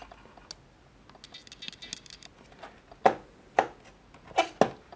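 A small cardboard box handled on a wooden desk: a short rustling scrape of the box in the hands, then four sharp knocks and taps of the box against the desk as it is turned over.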